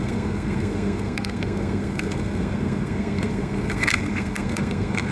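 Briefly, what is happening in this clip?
Scattered small clicks and ticks of a precision screwdriver and plastic helicopter parts being handled and fitted.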